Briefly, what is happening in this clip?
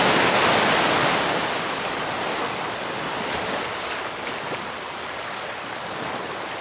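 Ocean surf.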